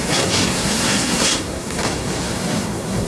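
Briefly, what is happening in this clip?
Scattered light knocks and rustles of a person moving with a large backpack.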